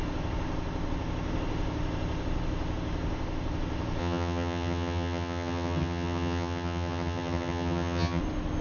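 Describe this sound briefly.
Steady engine drone of a tanker truck heard from inside the cab, unchanging throughout.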